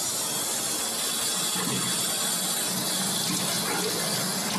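Water rushing through the drained plumbing as the hot water heater's cold-water supply shut-off valve is reopened: a steady hiss, joined about two seconds in by a low steady hum. The hiss fades near the end.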